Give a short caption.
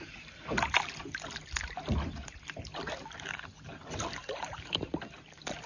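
Small waves lapping and slapping against the side of a small boat.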